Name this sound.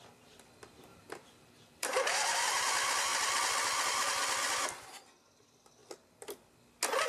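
engine starter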